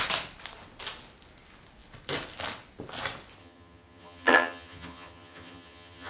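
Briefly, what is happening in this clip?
Rustling and crinkling of a shipping package and its packing material being pulled open by hand, in several short rustles.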